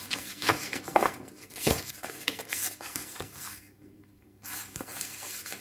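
Paper pages of a thick handmade journal being turned and handled, a scatter of soft rustles and page flicks. The sound drops out completely for well under a second about two-thirds of the way through.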